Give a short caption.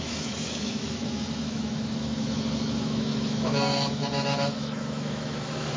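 Heavy diesel tractor-trailer trucks driving past, their engines running steadily.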